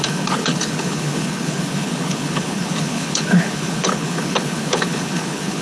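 Sparse, light metallic clicks, about ten spread irregularly, of a hand wrench working on an ATV swingarm's chain adjuster bolt and lock nut.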